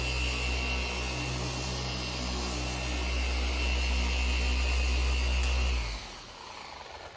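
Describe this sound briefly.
RUPES dual-action polisher running steadily with a foam pad on car paint, with a constant whine over a low hum.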